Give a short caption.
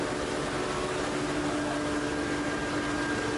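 PP/PET box strapping extrusion line running: a steady machine drone with several held hum tones.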